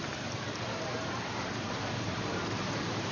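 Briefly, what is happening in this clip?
Steady rush and splash of water pouring into a pond, with a faint low hum underneath.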